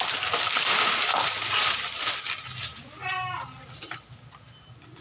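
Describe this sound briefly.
A banana plant being cut down by hand.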